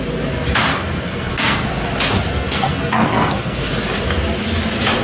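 Serving utensils knocking and clinking against a metal bakso pot and bowls: a series of sharp, irregular knocks over a steady low rumble.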